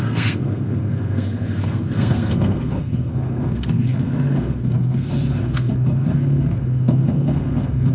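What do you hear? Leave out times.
Infiniti QX80's 5.6-litre V8 running steadily under load on a steep rocky climb with traction control on, the truck only inching forward.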